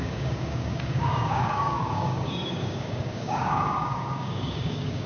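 Chalk scraping on a chalkboard in two short drawing strokes, about one and three seconds in, over a steady low room hum.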